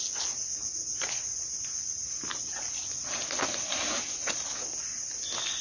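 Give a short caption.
Steady high-pitched drone of insects, with scattered clicks and snaps of footsteps on mangrove roots and dry fallen branches.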